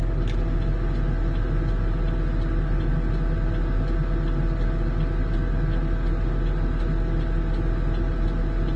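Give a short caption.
Rotary snowplow truck's engine and snow blower running steadily as it clears deep snow, an even low drone that does not change.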